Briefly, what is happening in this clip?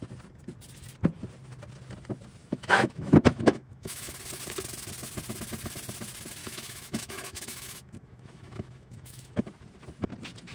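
Cloth wiping over a sanded wood finish, rubbing in stretches with pauses, as the dresser is cleaned with a denatured alcohol and water mix. A few knocks sound among the wiping.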